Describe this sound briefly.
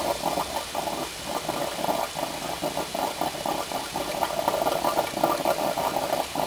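Steady steam hiss from a Darjeeling Himalayan Railway B class steam locomotive standing in steam.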